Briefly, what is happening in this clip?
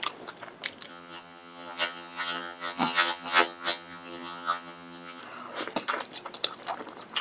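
Close-miked eating: biting into and chewing curried meat by hand, with many short wet clicks and smacks.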